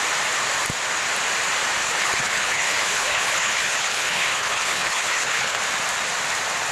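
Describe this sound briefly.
Heavy rain falling steadily, a dense even hiss.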